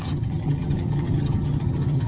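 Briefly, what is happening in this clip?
Drag race car engines idling.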